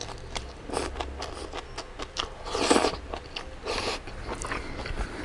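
Close-miked chewing of a mouthful of raw leafy greens with sambal: wet crunching with many small crisp clicks, and one louder moment about two and a half seconds in.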